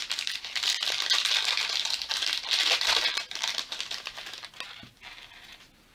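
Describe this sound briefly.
A foil trading-card pack being torn open, its wrapper crinkling and ripping.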